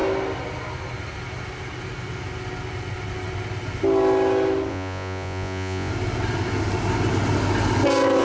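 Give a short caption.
Diesel freight locomotive with a heavy engine rumble, its air horn sounding a series of blasts.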